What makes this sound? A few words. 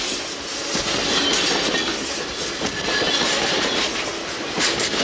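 passenger train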